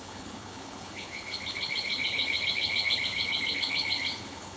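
A bird singing one trill of rapid, evenly repeated notes, about six a second, starting about a second in and lasting about three seconds.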